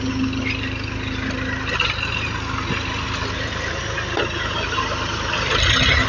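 Massey Ferguson tractor engine running steadily at low revs, with spades scraping through a trolley-load of manure. A single sharp knock comes a little after the middle, and a louder rough burst of noise about five and a half seconds in.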